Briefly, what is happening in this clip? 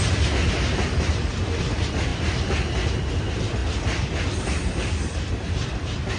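New York City subway train coming closer and running past.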